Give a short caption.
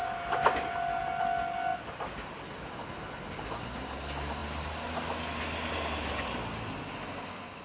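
A Japanese level crossing's warning bell ringing in a steady repeating tone while a Meitetsu electric train passes.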